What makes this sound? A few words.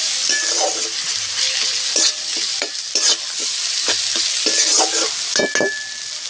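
frying pan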